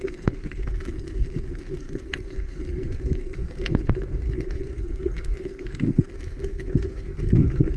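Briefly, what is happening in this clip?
Underwater reef sound heard through a diving camera: scattered sharp clicks and crackles over a steady low hum.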